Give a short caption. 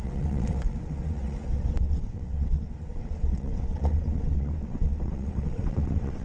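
Wind buffeting the microphone of a GoPro action camera on a moving road bicycle: a steady, unbroken low rumble.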